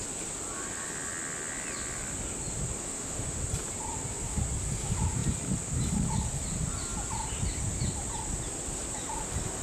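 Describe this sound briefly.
Tropical forest ambience: a steady high-pitched insect drone.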